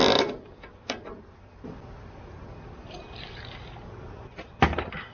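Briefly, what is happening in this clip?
Clicks and knocks of metal cans and a gel coat bucket being handled on a plastic work table.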